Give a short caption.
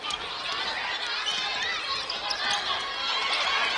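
Indoor futsal game on a hardwood court: players' voices calling out, with sharp knocks of the ball being kicked and bouncing on the wooden floor.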